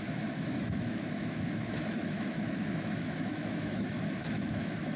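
Steady low background hum, with a few short sharp clicks about two seconds in and twice more near the end, which are keystrokes on a computer keyboard.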